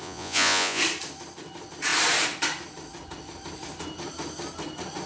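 CNY E900 computerized embroidery machine stitching: a steady, fast mechanical clatter of the needle and hoop drive. It is broken by two short bursts of hiss, one just under half a second in and one about one and a half seconds in.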